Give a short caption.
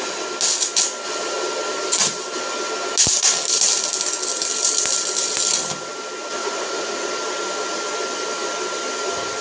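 Hand power tools working metal: a steady motor hum with a constant whistle-like tone and several harsh bursts.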